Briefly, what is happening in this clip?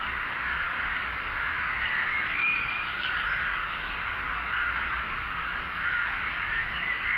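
Birds chirping and calling in a steady chorus.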